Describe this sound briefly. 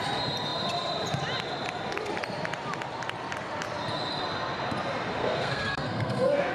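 Basketball game sound in a gym: a ball bouncing on the court with many sharp knocks, over a steady bed of voices and chatter.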